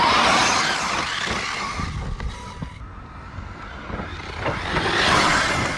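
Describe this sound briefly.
ARRMA Mojave RC desert truck's brushless electric motor whining as it speeds up, rising in pitch early on.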